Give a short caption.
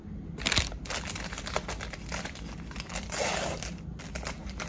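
A paper cutlery sleeve crinkling and tearing as it is picked open by hand.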